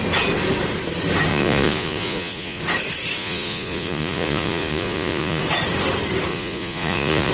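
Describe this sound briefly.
Oil-train tank cars rolling past, their steel wheels rumbling and clattering on the rails with scattered knocks, and a high-pitched wheel squeal that comes and goes.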